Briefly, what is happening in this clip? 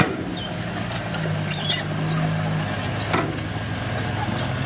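Diesel engines of a dump truck and a small crawler dozer running, revving up and down.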